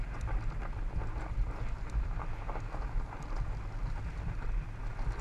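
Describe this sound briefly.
Haibike Sduro FullFat Six fat-tyre electric mountain bike descending a steep, rocky dirt singletrack: the tyres crunch over loose stones and the bike clatters with scattered sharp clicks. Wind rumbles steadily on the helmet-mounted microphone.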